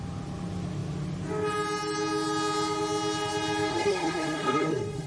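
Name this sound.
train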